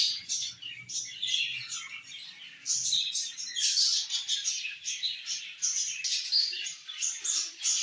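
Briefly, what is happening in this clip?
A flock of budgerigars chirping and chattering continuously, many birds calling over one another in quick, high chirps.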